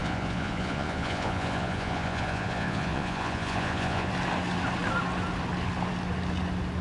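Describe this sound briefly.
Steady outdoor rush of wind and moving water with a constant low hum, like a distant motor, underneath.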